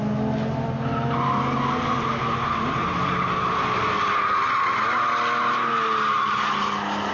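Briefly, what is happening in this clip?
Rear-wheel-drive BMW saloons drifting: engines revving up and down through gear changes, with long tyre squeals as the rear tyres spin and slide sideways.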